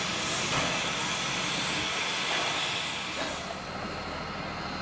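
Steady rushing roar of a moving train, easing a little about three and a half seconds in.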